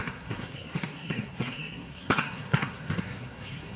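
A run of short, sharp knocks at uneven spacing, several a second at times.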